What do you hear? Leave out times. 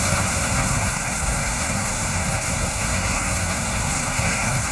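A steady hiss of television-style static noise with a low rumble beneath it, holding even throughout.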